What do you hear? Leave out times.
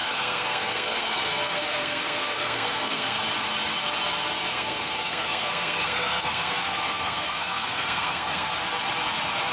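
Vertical band sawmill blade ripping lengthwise through a pine beam as the log carriage feeds it along, a steady hissing saw noise.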